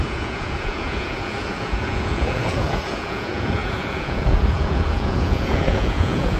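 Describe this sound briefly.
Jet airliner engines running at an airport, a steady rush with an uneven low rumble underneath.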